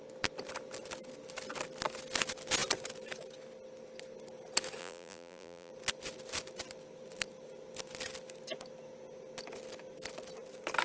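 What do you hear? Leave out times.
Irregular clicks, crackles and rustles of plastic being handled close by: PVC pipe and a plastic bag. A faint steady hum sits underneath.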